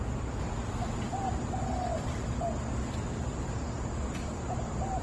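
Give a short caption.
A dove cooing.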